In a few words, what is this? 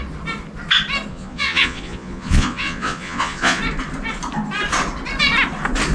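zebra finch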